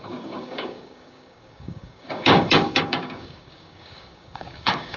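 Padlock rattled on the hasp of a locked steel garage door: a quick run of sharp metallic clanks about two and a half seconds in, and one more clank near the end.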